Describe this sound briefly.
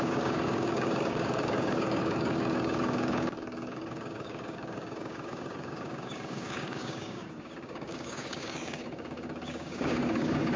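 Tractor engine running steadily with a rapid chugging beat.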